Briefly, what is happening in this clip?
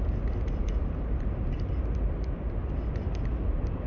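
Wind buffeting the microphone: a steady low rumble that does not let up, with faint scattered high ticks over it.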